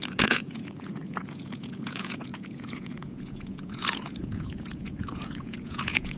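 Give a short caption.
Dog chewing raw chicken, with irregular wet bites and sharp crunches.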